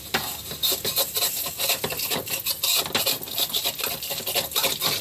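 Small sea fish frying in hot oil in an aluminium wok: dense sizzling and crackling spatter. A metal spatula scrapes and clicks against the pan among the fish.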